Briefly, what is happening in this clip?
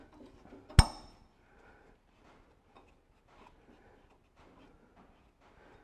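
Hand tools working the bolts out of a Ferguson TE20's hydraulic lift cover.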